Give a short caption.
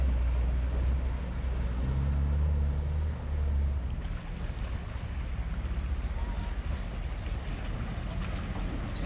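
A vehicle engine running steadily at low revs under rushing wind-like noise.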